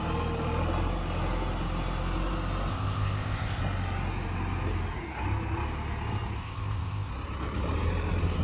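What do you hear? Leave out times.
JCB 3DX backhoe loader's four-cylinder diesel engine started with the key.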